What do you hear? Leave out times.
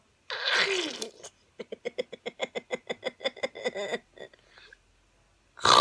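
Girls' non-verbal vocal sounds: a short squeal.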